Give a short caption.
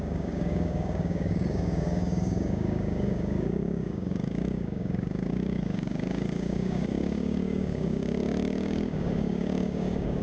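Dirt bike engine heard from the rider's helmet while riding, its note rising and falling as the throttle opens and closes.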